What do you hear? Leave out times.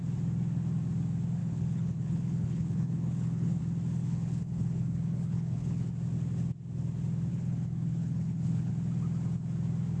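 Malibu wake boat's inboard engine running with a steady low hum as it tows a wake surfer, over the rushing wash of the wake and wind on the microphone.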